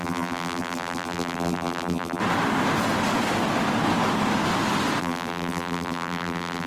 Shaler Ave, Ridgewood, NY, USA - Under the Railroad Bridge
Sounds of traffic under a railroad bridge in Ridgewood, Queens.